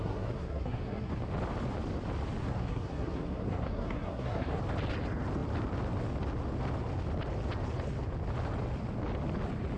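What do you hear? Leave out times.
Steady wind rush buffeting the microphone over the rumble of a car driving at speed on an expressway.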